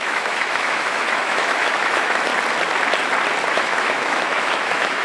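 An audience applauding: steady, dense clapping from many hands, easing a little near the end.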